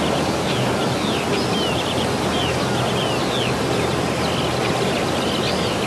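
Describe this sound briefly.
Small birds chirping, many short calls, over a steady background hiss.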